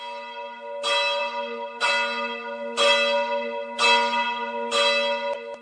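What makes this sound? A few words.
church bell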